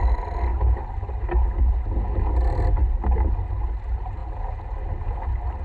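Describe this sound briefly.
Small racing keelboat under sail: water rushing along the hull and wind buffeting the microphone in a steady low rumble, with occasional sharp knocks.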